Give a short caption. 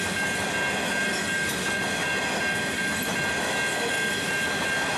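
Coal hopper wagons of a freight train rolling past at a level crossing, their steel wheels running on the rails in a steady noise that does not let up. A steady high-pitched tone sounds over it the whole time.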